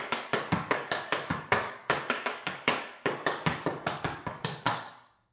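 Tap shoes' metal taps striking a wooden tap board in a quick, syncopated run of sharp taps as a tap combination is danced, stopping a little after four and a half seconds in.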